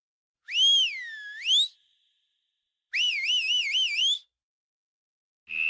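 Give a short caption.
A person whistling through the fingers.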